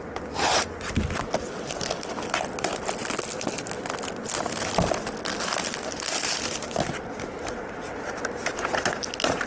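Plastic shrink wrap being torn and crinkled off a sealed trading-card box, then the cardboard box being opened: an irregular run of sharp crackles and short rustles.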